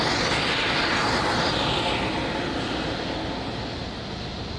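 Distant rumble of the explosion beneath SpaceX Super Heavy Booster 7, an unexpected ignition during Raptor engine testing: a continuous noisy roar, loudest about a second in, slowly dying away.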